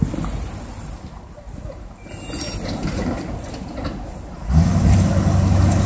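Engine of a custom 1957 Chevrolet approaching, a low steady rumble that comes in abruptly about two-thirds of the way through and stays loud; before that, only a faint low background.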